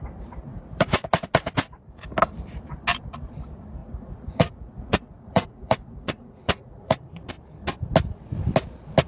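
Mallet striking a metal letter stamp into a leather belt on a stone slab: a quick flurry of sharp taps about half a second in, then a steady series of single strikes about two a second.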